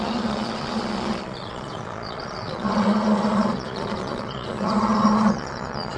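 Remote-controlled carp bait boat's electric motors running steadily as it comes in, cutting out about one and a half seconds in. Two short bursts of about a second each follow, at the same pitch.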